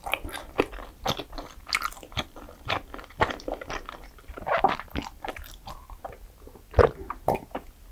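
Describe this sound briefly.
A person eating dessert up close to the microphone: bites and chewing, with many sharp, irregular crunching clicks and softer mouth sounds in between.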